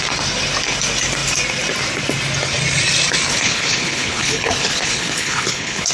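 Light rain: a steady hiss with irregular drops ticking close by.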